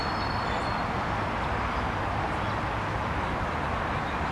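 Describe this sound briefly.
Steady, even roar of distant road traffic, with a low rumble underneath.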